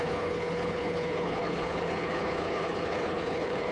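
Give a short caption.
Jelcz L100 city bus engine and drivetrain running, heard inside the passenger cabin.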